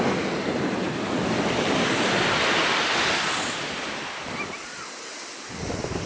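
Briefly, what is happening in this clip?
Small waves breaking and washing up on a sandy shore, with wind buffeting the microphone.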